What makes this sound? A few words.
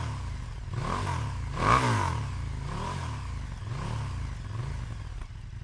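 motorcycle engine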